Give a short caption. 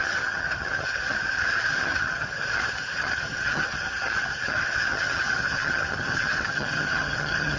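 Windsurfing board moving across choppy water: water rushing and splashing against the hull, growing louder as the board picks up speed, over a steady high whine.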